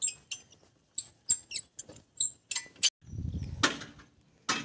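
Quick light metal clinks and taps, some briefly ringing, of work on the bolts of a tractor's steel rear wheel rim. After about three seconds a low rumble sets in, with two short bursts of rushing noise near the end.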